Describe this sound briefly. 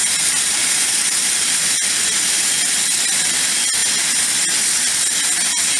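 Turbofan engines of a business jet running at idle: a steady hiss with a thin, high whine.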